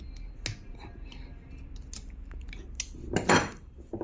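Small metal parts clicking and clinking as a screwdriver works at the screw of a sewing-machine speed regulator's metal lever arm, with a louder scraping clatter about three and a half seconds in.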